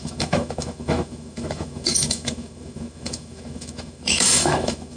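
Metal ratchet-strap buckles being worked on a strapped wooden box: scattered small metallic clicks, a sharp clack at the start and a louder clack about four seconds in.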